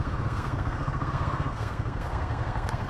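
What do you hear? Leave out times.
Royal Enfield Himalayan 450's single-cylinder engine running steadily, with a dense low rumble and a mid-pitched tone that wavers slightly.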